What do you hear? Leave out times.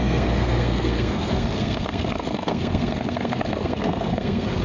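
Car driving on a rain-soaked road, heard from inside the cabin: a steady low rumble of engine and tyres, with a dense hiss of tyre spray and many small ticks.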